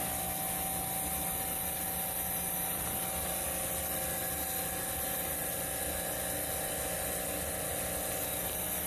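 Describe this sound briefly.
Refrigeration machinery running with a steady, unchanging hum.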